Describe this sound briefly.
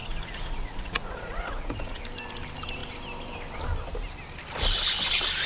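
Open-air sound aboard a bass boat on a river.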